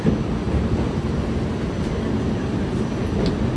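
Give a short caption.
New York City Subway A train running, heard from inside the car: a steady low rumble of wheels and running gear on the track, with a few sharp clacks.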